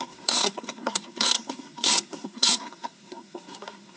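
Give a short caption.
Hand ratchet wrench clicking in quick, even strokes as bolts are run in to fasten the new fuel tank up into place.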